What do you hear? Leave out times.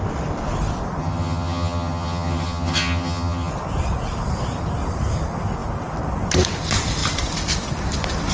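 A compound bow being shot.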